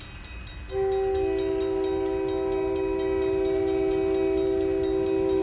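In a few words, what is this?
train horn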